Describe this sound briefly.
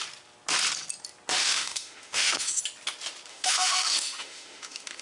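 Clattering, cracking and scraping of a smashed Compaq Presario F500 laptop's motherboard, heatsink and broken casing being pried and pulled apart by hand to free the processor: a dense run of irregular clicks and knocks.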